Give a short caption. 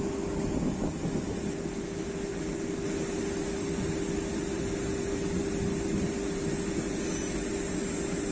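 Electric commuter trains running past at close range.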